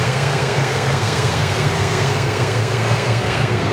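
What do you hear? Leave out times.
A pack of dirt-track late model race cars with V8 engines running at racing speed, a steady loud drone that wavers slightly in pitch as the cars circle the oval.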